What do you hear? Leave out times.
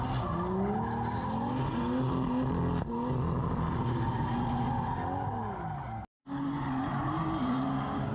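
Drift cars' engines revving up and down again and again as they slide, over continuous tyre skidding and screeching.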